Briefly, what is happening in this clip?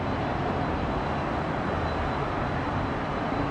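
Jet airliner engines running: a steady roar that grows slightly louder.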